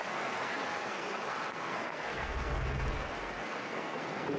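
Large tennis-stadium crowd applauding a point: a steady, dense clapping. A low rumble joins for about a second, some two seconds in.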